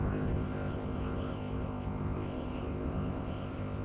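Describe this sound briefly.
KTM 250 motocross bike's engine running hard under the rider, its pitch climbing and falling again and again as the throttle opens and closes around the track.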